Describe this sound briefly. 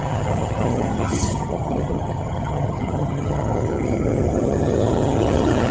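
Bajaj Discover 150F's single-cylinder four-stroke engine running as the motorcycle rides along, with steady wind rush on the phone's microphone.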